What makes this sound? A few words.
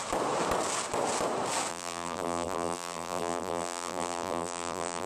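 fireworks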